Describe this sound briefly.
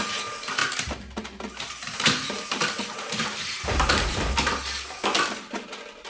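A LEGO Mindstorms robot's yellow plastic arc wheels clattering on a wooden floor as it drives along: a rapid, irregular run of plastic clicks and knocks.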